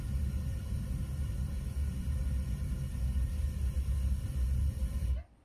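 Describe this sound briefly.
Forced air driving the heat-treating furnace.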